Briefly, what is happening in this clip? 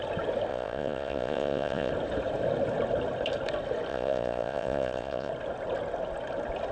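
Pool water churned by swimmers, heard through a submerged camera: a steady muffled churning hiss, with a few brief low thuds.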